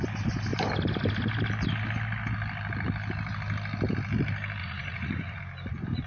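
Engine of a homemade tractor, a 3.6-litre 85 hp unit, running steadily under load as it mows grass, with frequent irregular low thumps on top.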